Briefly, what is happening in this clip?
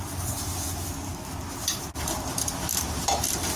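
Metal clinks and light rattles from a loose motorcycle exhaust clamp and its bolts being handled.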